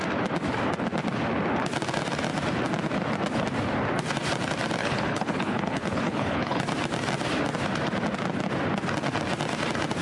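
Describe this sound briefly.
Fireworks display: aerial shells bursting in a continuous barrage, many bangs and crackles overlapping without a break.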